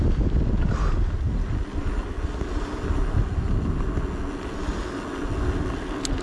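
Strong wind buffeting the microphone over a mountain bike's tyres rolling down a gravel track, with one short sharp click near the end.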